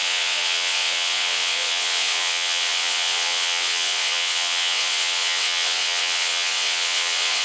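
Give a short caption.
A stationary BR Standard Class 9F steam locomotive hissing steam steadily.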